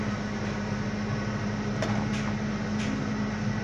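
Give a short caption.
Steady mechanical hum of a kitchen machine, with a few brief knocks and clatters.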